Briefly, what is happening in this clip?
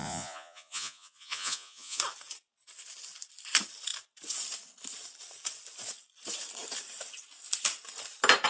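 Clear plastic shrink-wrap on a toy box crinkling and rustling as it is handled, in a run of short crackles.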